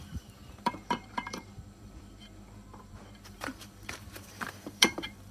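Steel gearbox gears of a Modenas Kriss engine clinking as a gear cluster is slid onto its shaft and seated in the crankcase: a scatter of light metal clicks, the loudest about five seconds in.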